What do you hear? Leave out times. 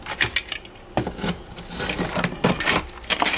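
A plastic scraper scraping and chipping thick frost off the walls of a freezer compartment, with crunching frost chunks dropping into a plastic bowl. It comes in irregular bursts.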